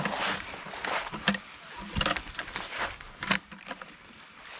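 Footsteps crunching and rustling through dry fallen leaf litter, uneven steps about once or twice a second, quieter near the end.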